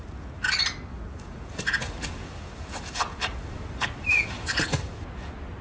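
Small clicks and crackles of eggshell in short clusters, with one brief high chirp about four and a half seconds in.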